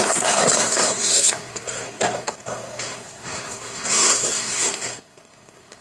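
Paper and cardboard packing rustling and crinkling as a hand rummages in a shipping box and lifts out a blister-carded diecast car, with one sharp click about two seconds in and a shorter rustle near the end.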